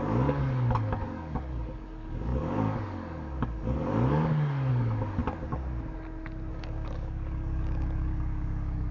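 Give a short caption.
Renault Mégane RS 275 Trophy's turbocharged four-cylinder through an Akrapovic exhaust set to RS mode, revved by a stationary car in short throttle blips: about four blips.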